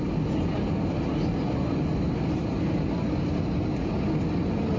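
Steady cabin noise inside an Embraer E195 airliner on approach: its wing-mounted General Electric CF34-10E turbofans and the air rushing past the fuselage make a deep, even drone.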